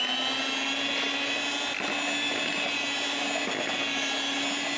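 Electric hand mixer running steadily, its beaters whipping egg whites with sugar, with a steady motor whine. Two brief knocks come about two seconds in and again near four seconds.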